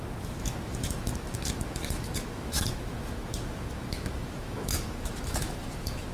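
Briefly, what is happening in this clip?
Hands working the thin wires of a shielded encoder cable, crinkling its peeled Mylar foil shield: scattered small clicks and rustles.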